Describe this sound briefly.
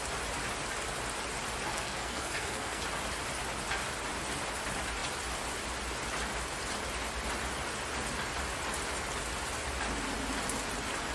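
Steady rain falling on water, an even hiss throughout.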